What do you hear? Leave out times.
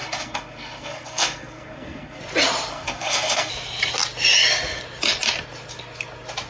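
Light rustling, scraping and small taps of embroidered cloth patches being handled and pressed onto a wall by hand, over a steady low hum.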